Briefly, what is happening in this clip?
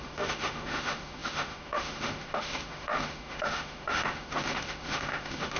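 Pestle grinding a spice paste of chilies, shallots and garlic in a cobek mortar: irregular knocks of the pestle on the mortar between scraping rubs.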